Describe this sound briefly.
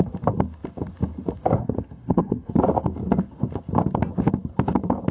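Handling noise from a camera mounted on a raised pole: a steady jumble of irregular knocks, clicks and rubbing as the pole sways and is moved about.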